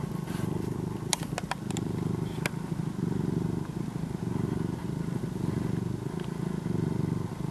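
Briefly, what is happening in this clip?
Ginger-and-white domestic cat purring close up while dozing, a steady low purr swelling and easing with each breath.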